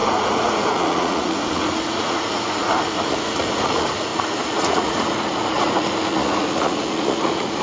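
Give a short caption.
Volvo V70 XC driving under load through slush on a gravel road: tyres churning slush over a steady engine note.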